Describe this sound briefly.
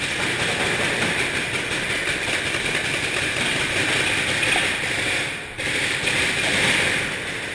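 Paintball markers firing in long rapid strings, a dense rattle echoing through a large indoor arena.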